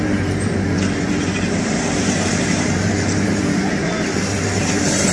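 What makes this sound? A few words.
car engine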